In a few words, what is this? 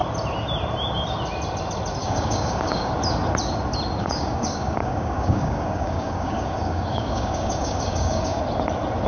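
bird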